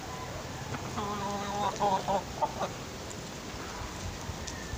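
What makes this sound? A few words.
rooster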